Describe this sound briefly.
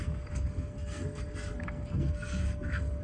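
Inside a Russian long-distance passenger carriage rolling slowly out of a station: a low rumble from the running gear, with irregular clicks and knocks from the wheels and a faint steady hum underneath.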